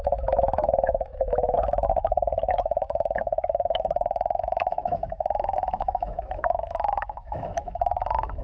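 Steady buzzing hum, heard underwater through a submerged camera, with a brief break about seven seconds in.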